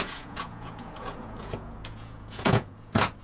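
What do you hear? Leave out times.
Scattered sharp clicks and knocks as old trim is pried off camper walls with a thin metal bar.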